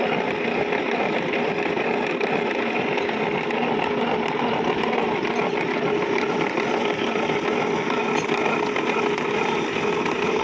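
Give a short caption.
Disc-type milling cutter on a lathe cutting the thread of a two-start steel worm shaft, running as a steady machining noise with a constant hum.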